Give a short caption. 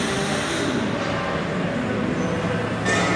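Steady outdoor street and traffic noise.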